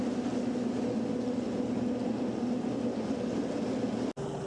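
An Atlanta 24 cruiser's engine running at a steady speed, a continuous drone inside a brick canal tunnel. Near the end it breaks off for an instant and comes back at a slightly lower pitch.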